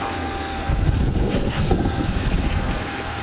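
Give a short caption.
Shop vacuum running with a steady whine, its nozzle worked over a scaled evaporative cooler pad to pull off loosened mineral deposits.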